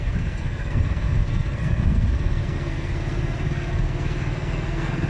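A motor vehicle's engine running steadily, a low rumble with a fast, even pulse.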